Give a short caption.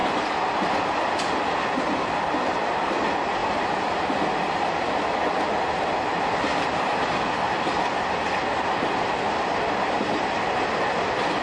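Shin-Keisei 200 series electric train running, heard from the cab.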